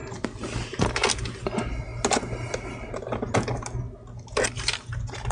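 Scattered light clicks and taps as a laptop's metal hinge and internal parts are handled and worked with a small tool. The sharpest click comes a little under three and a half seconds in, over a low steady hum.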